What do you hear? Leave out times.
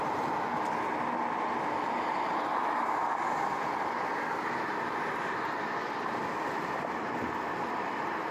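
Steady road and tyre noise inside a car's cabin as it drives along a freeway.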